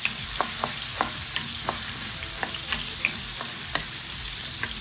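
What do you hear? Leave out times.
Tomatoes and onions sizzling in a hot metal wok.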